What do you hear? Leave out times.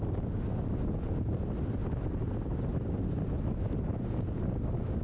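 Steady, loud wind noise buffeting the microphone, a low rumbling hiss with no breaks.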